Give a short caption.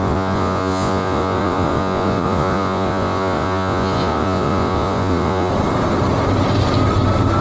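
Class 73 locomotive and two 'Thumper' diesel-electric multiple unit cars pulling away from a standstill and passing close by. A low, rhythmic diesel engine throb grows louder as the train gets under way.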